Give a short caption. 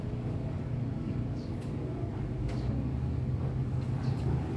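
Small motorcycle engine idling steadily, its pitch wavering slightly.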